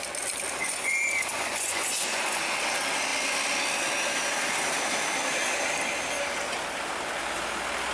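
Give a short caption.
Heavy trucks driving past on a hill road: steady engine and tyre noise.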